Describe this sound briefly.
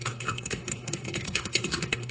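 A metal spoon stirring yeast and sugar into water in a glass bowl. It starts with two single taps against the glass.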